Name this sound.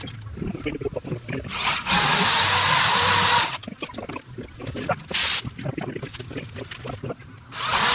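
electric drill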